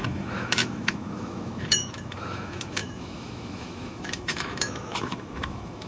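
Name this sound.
metal parts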